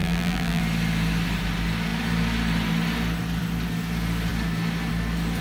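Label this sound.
engine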